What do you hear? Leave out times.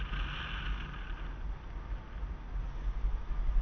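Wind rushing over the microphone of a paraglider in low, gliding flight, a steady low rumble.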